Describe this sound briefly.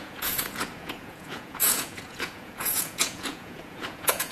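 A person eating khanom jeen rice noodles close to the microphone: slurping strands in and chewing, heard as an irregular run of short wet smacks and clicks.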